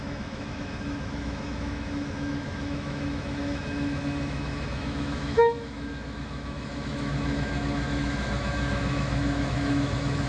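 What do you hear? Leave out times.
QR National 5000-class diesel locomotive hauling a coal train of hopper wagons towards and past, its engine drone growing steadily louder as it nears.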